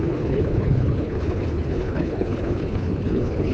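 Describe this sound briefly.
Steady low rumble of wind on the camera microphone mixed with sea water lapping, with a few faint ticks.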